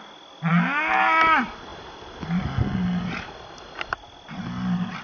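Bulls bellowing at one another as they posture after being regrouped. A loud call fades out just after the start, then a second loud, drawn-out bellow rises and falls from about a half to one and a half seconds in. Two shorter, quieter calls follow.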